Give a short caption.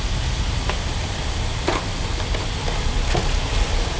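Squid frying in a wok on a portable gas stove: a steady low rumble with sizzling over it, and a few short clinks and scrapes of the metal spatula against the pan.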